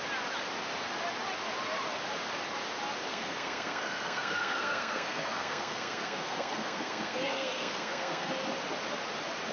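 Steady rushing of white water through a raft ride's rapids channel. Faint distant voices rise above it now and then, around the middle and again later on.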